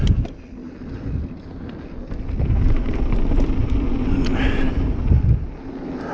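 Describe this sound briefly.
Mountain bike rolling fast down a dirt singletrack: tyres on dirt and dry leaves, the bike rattling and knocking over bumps, and wind buffeting the microphone in uneven gusts, with a steady hum underneath.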